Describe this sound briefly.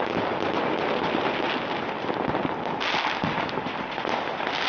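Many fireworks and firecrackers going off at once: a dense, continuous run of sharp bangs, pops and crackles, with rushing hisses.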